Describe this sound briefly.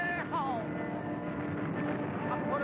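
A steady mechanical drone over a rushing noise, like aircraft engines, with a few short falling whistle-like tones over it.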